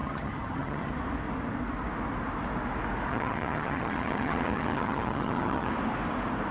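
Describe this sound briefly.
Road traffic on a busy road: cars and vans driving past, a steady mix of tyre and engine noise that swells and fades as each vehicle goes by.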